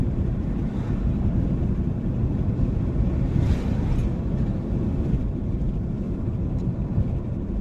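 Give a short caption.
Car driving, heard from inside the cabin: a steady low rumble of road and engine noise.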